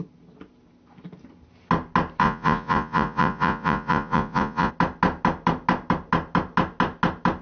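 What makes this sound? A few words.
leather punch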